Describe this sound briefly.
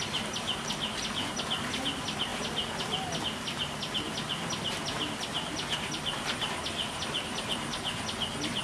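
Forest ambience: a high call pulses rapidly and evenly, over a thin steady high whine from insects.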